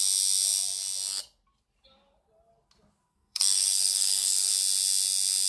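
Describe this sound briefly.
Coil tattoo machine buzzing steadily as it works the needle into skin.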